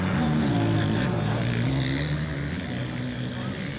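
Several motocross bike engines idling together, with one revving up and back down about a second in.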